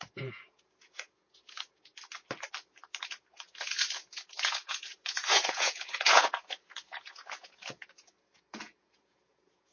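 Foil wrapper of a Gypsy Queen baseball card pack being torn open and crinkled, a quick run of crackles that is thickest in the middle and stops about a second before the end.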